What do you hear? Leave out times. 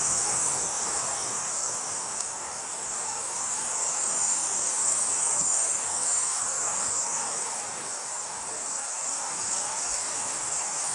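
A chorus of insects.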